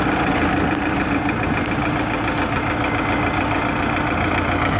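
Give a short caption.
Wheeled farm tractor's diesel engine running steadily as the tractor drives slowly along a dirt track.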